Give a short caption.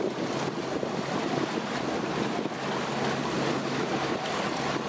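Wind buffeting the microphone over water rushing and splashing along a moving boat's hull.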